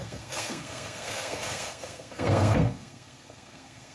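A rustling hiss for about a second and a half, then a short knock about two and a half seconds in, the loudest sound.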